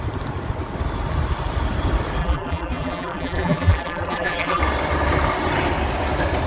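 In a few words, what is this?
traffic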